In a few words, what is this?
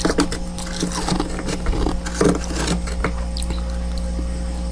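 ice chewing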